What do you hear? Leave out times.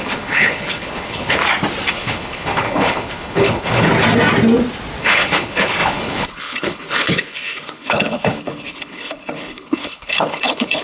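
Hand work on a tractor engine.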